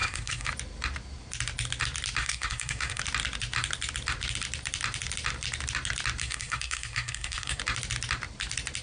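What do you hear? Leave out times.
Continuous typing on a 65% LifeZone LZ Prism mechanical keyboard, grommet-mounted aluminium plate, with lubed and filmed Cherry MX Black linear switches and GMK keycaps: keystrokes in quick succession, broken by a few brief pauses.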